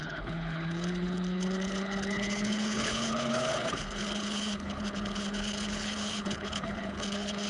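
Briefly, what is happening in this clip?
Onboard sound of a Clubman race car's engine pulling hard through the gears.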